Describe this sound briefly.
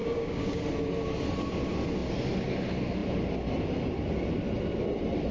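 A diesel-hauled express passenger train passes at close range.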